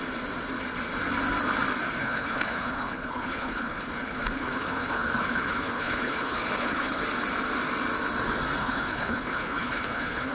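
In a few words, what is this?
motorcycle engine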